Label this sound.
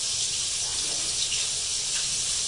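hiss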